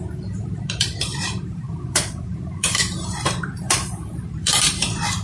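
Metal spoon clinking and scraping against a stainless steel tray and bowls while liquid agar jelly is spooned over, a dozen or so irregular light clinks, the loudest about four and a half seconds in.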